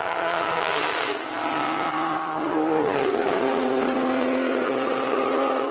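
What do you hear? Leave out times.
Porsche 911 rally car's flat-six engine revving hard as it climbs toward and passes close by.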